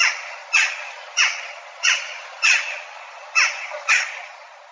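Jackdaw giving its jack-jack call again and again: about seven short, sharp calls, each dropping in pitch, coming roughly every half second with a brief pause midway.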